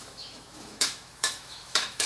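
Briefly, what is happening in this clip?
Chopped garlic sizzling in hot oil in a steel wok.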